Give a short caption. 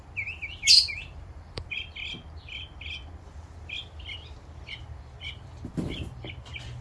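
Birds chirping: quick runs of short, high chirps, with a handful of louder, sharper calls scattered through.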